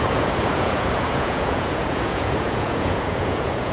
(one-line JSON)
{"title": "齒草橋休憩區, Taitung County - the waves and Traffic Sound", "date": "2014-09-08 13:49:00", "description": "Sound of the waves, Traffic Sound\nZoom H2n MS+XY", "latitude": "23.30", "longitude": "121.44", "altitude": "5", "timezone": "Asia/Taipei"}